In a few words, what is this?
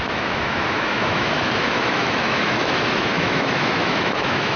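wind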